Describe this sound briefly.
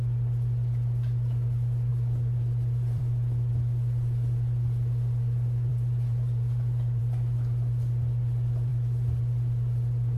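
A steady low hum: one unchanging tone at a constant level, with faint small knocks now and then.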